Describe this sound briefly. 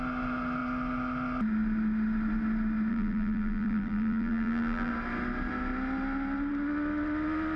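BMW S1000RR's inline-four engine running hard at high revs on the track, with heavy wind rush.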